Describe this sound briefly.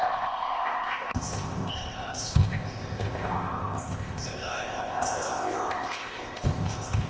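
Indoor basketball game in a reverberant sports hall: a basketball bouncing on the hardwood court, short high sneaker squeaks, and players and spectators calling out over one another.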